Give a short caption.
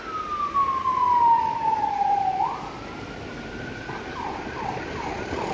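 Emergency vehicle siren in a slow wail over road traffic. The pitch jumps up quickly, holds.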